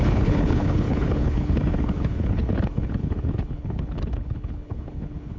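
Outboard motor running steadily, with wind rushing over the microphone.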